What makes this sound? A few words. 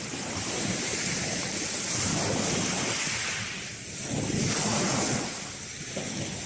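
waves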